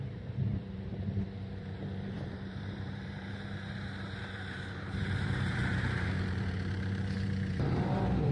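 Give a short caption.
Off-road 4x4 engine running steadily under load.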